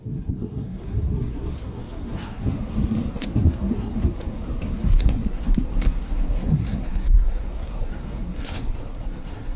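Wind buffeting the microphone of a handheld camera, an uneven low rumble, with a few sharp clicks of handling.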